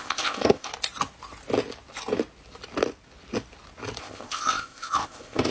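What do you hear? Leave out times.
Ice cubes being bitten and chewed close to the microphone.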